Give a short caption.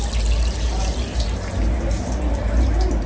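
Water running from a handheld shower head, spraying and splashing steadily into a plastic basin partly filled with water.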